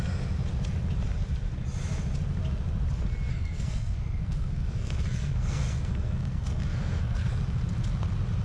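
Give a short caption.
Wind buffeting the microphone: a steady, heavy low rumble, with a few faint short high tones over it.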